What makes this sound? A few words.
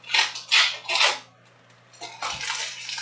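card pack wrapper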